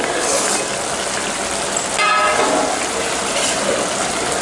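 Chicken curry sizzling and simmering in a kadai under a steel plate lid, a steady hiss. About two seconds in comes a sharp metallic clank of the plate lid that rings briefly.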